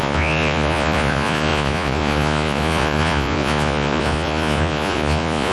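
Fairground ride cars running along their steel track, a steady loud rumble.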